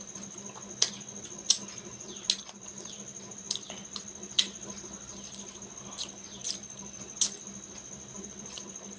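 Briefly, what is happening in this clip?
Close-miked eating sounds: irregular wet smacks, clicks and chewing as rice and curry are eaten by hand.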